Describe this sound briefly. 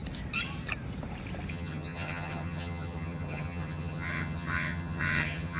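Crows cawing now and then.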